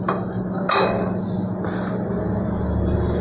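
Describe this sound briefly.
Fingers rubbing butter into flour in a stainless steel mixing bowl: soft rustling with a few light knocks and clinks against the metal bowl.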